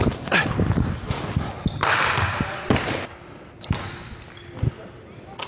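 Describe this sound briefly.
A basketball being dribbled and bouncing on a hardwood gym floor, repeated sharp thuds, with short high squeaks of sneakers on the court.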